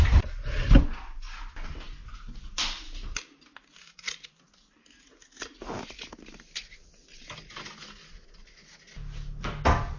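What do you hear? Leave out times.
Clunks and knocks of a folding miter-saw stand and saw being set up.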